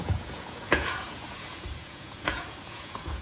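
Slotted steel spatula stirring mutton stock at the boil in a stainless steel pot: soft sloshing near the start, then the spatula clinks sharply against the pot twice, about a second and a half apart, the first the loudest.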